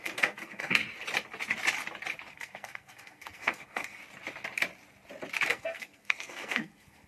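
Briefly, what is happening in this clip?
Cardboard retail box of an action camera being opened and handled.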